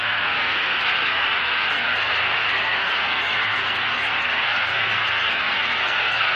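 Steady static hiss with a faint low hum underneath, the constant background noise of an outdoor live-stream camera's microphone.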